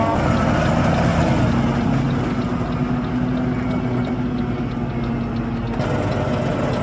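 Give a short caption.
Claas Jaguar 850 forage harvester chopping maize and blowing it into a forage wagon, with a New Holland tractor running alongside: a steady engine drone with a held whine over a dense hiss. The mix changes abruptly several times.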